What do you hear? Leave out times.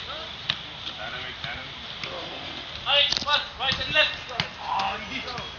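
Footballs being kicked and bouncing on a grass pitch: scattered sharp thuds throughout, with players' and coaches' shouts and calls in the background.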